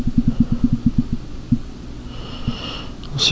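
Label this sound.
thumps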